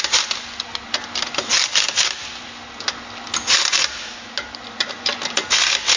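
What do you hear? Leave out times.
Hand tools clattering and knocking on metal.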